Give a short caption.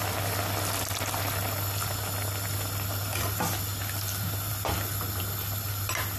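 Okra curry simmering and bubbling in a clay pot as thick coconut milk is stirred in with a metal spoon.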